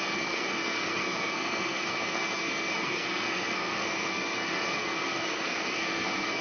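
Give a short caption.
Central Machinery benchtop milling machine, converted to CNC, running a cut on a mold, together with the steady rush of a vacuum hose held at the cutter to clear chips. A loud, unchanging din with a few fixed whining tones.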